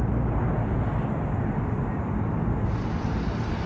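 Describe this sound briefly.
Steady rumble of road traffic on the bridge lanes alongside.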